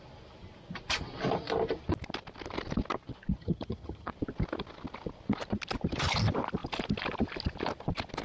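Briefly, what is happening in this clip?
Irregular clicks, knocks and scrapes of a knife and hands working fish on a plastic fillet board.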